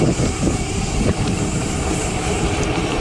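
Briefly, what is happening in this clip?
Wind buffeting the microphone of a GoPro on a moving bicycle: a loud, steady rumbling rush with no break.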